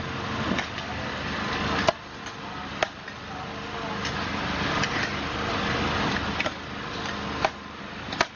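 Spatulas and a metal ladle knocking and scraping against a big wok as a heap of fried rice vermicelli and bean sprouts is tossed: irregular sharp knocks, roughly one a second, over a steady background hiss.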